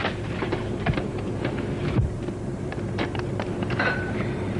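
Telephone keypad and handset being handled: a dozen or so irregular clicks and taps, the loudest about two seconds in, over a faint steady hum.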